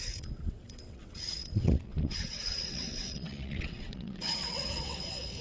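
Spinning reel cranked in four short bursts, winding in line with a whirring gear whine. A dull thump about two seconds in is the loudest sound.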